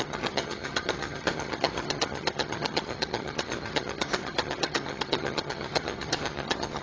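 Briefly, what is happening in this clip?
A power hammer striking a glowing Damascus steel billet with rapid, evenly spaced blows, forging the pattern-welded steel.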